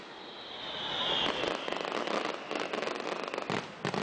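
Fireworks going off: a whistling firework whose pitch falls slowly over the first couple of seconds, then a rapid run of firecracker bangs and crackles from about halfway through.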